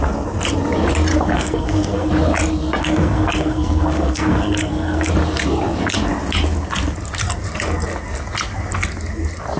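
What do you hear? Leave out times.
Close-miked eating sounds: a person chewing a mouthful of rice and fish.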